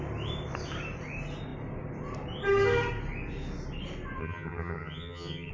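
Bird chirping: short, high chirps repeated about every half second, with one louder, fuller call about three seconds in and a short falling whistle a second later.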